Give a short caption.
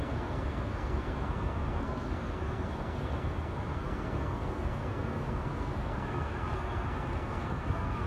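Sapporo Namboku Line 5000-series subway train running, heard from inside the car: a steady rubber-tyred rumble.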